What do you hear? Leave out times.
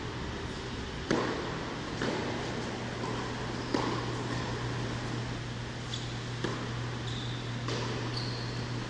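Tennis ball bouncing and being struck by rackets on an indoor hard court.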